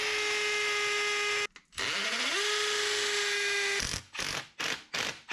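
Power drill motor running steadily at full speed, stopping, then spinning back up with a rising whine and running again, followed by about half a dozen short trigger bursts near the end.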